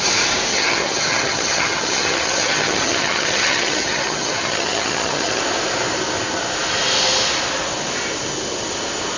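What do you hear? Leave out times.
A 1 kW fiber laser cutting machine cutting sheet steel: the cutting head's gas jet gives a steady hiss.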